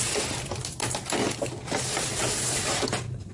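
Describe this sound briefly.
A craft knife slitting the tape that holds a clear plastic blister tray shut: scraping and crackling of tape and thin plastic.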